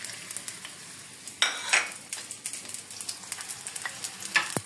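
Freshly added sliced onion and a bay leaf sizzling in hot oil in an iron karahi: a steady frying hiss with crackles. A few sharper, louder clicks come about two seconds in and again near the end.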